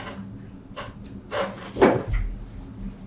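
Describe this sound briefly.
Handling sounds as a stethoscope is moved from the chest to the side of the neck: a soft rustle.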